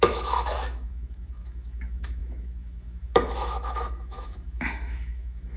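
Batter being scraped out of a stainless steel stand-mixer bowl: two firm scrapes about three seconds apart, then two lighter ones near the end.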